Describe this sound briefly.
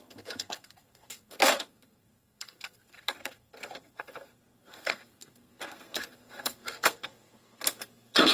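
Plastic piano-key controls and cassette doors of talking book cassette players clicking and clunking as playback is stopped and a cassette is handled.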